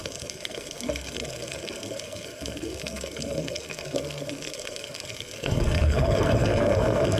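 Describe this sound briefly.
A scuba diver breathing through a regulator underwater.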